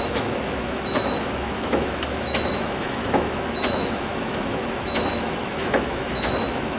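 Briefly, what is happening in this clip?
Okuma LU25 CNC lathe running with a steady hum, its tool turret indexing over and over.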